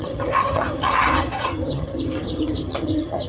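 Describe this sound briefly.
Chickens: a rapid run of short, high, falling peeps, typical of chicks.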